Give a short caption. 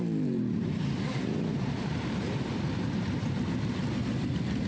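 Several motorcycle engines running at low speed in a slow group ride, a steady rumble.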